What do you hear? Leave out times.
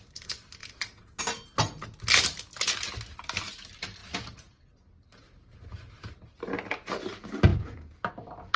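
Irregular taps, clicks and knocks of things being handled.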